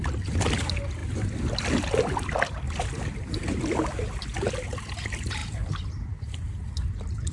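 Hooked carp thrashing and swirling at the surface close to the bank, water splashing and slopping irregularly, busiest in the first half. A steady low rumble of wind on the microphone underneath.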